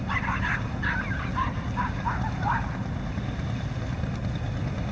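A dog barking several times in quick succession for about two and a half seconds, starting a moment in, over a steady low rumble.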